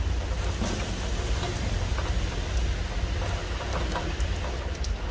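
Light rain and dripping water, with scattered drops ticking irregularly over a low, steady rumble.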